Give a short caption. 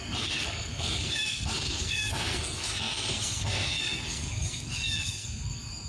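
A macaque chewing a piece of mango.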